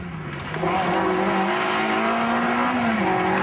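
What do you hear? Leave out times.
Front-wheel-drive rally cars driven hard on loose gravel: a Honda Civic's engine note rises and falls as it revs.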